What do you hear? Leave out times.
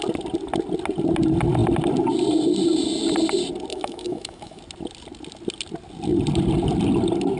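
Scuba diver breathing through a regulator underwater.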